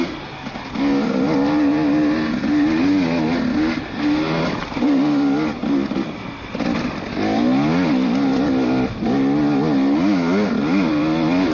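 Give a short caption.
KTM 300 EXC two-stroke single-cylinder dirt bike engine, revving up and down continuously under load over rough ground, with several brief dips as the throttle is rolled off.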